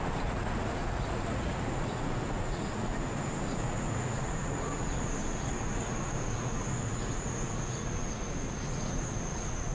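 A steady, high-pitched insect drone, growing louder about halfway through, over a low rumble of street noise.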